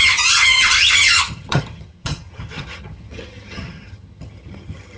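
Squeaky toy ball squeaked rapidly in a dog's mouth as it chews, a dense run of wavering high squeaks for about the first second and a half. Then a few soft thumps and faint rustling.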